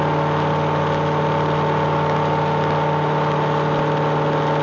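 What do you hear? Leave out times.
Flight Design CTSW's Rotax 912 four-cylinder engine and propeller droning steadily under power in the climb, heard in the cockpit.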